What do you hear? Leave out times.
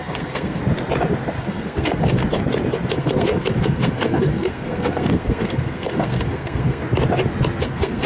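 Irregular sharp taps and clacks of hand work on wooden paint brushes with metal ferrules, coming thick in two spells.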